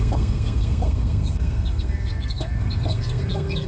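Caged chicks cheeping in short, high, scattered calls over a steady low rumble of background noise. This is unfiltered recording noise that has not yet had noise reduction applied.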